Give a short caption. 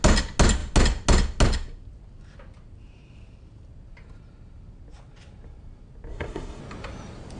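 A hammer drives a punch to drift a tight dovetailed sight across a 1911 pistol slide clamped in a bench vise.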